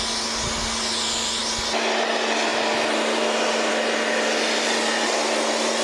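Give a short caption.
Electric pressure washer running steadily, its pump motor giving a constant hum under the hiss of snow foam spraying from a foam lance onto a car.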